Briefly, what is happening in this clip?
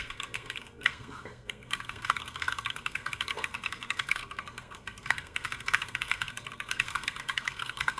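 Continuous fast typing on a custom-built 60% mechanical keyboard: a dense stream of key clicks.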